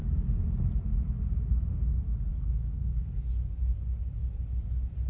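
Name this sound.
car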